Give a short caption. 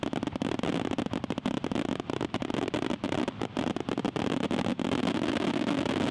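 Aerial fireworks display in a dense, unbroken barrage of rapid, overlapping bangs from shells launching and bursting.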